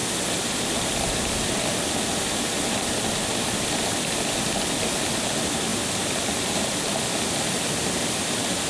Königsheide, Südostallee, Berlin - ground water treatment plant
different part/position of the plant (using a 4m boom pole over the fence)
(Tascam DR-100 MKIII, SuperLux S502 ORTF)